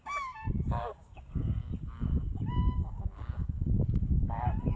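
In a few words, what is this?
goose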